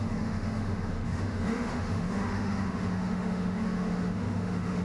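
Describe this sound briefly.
Race car engine idling steadily with a deep, even note.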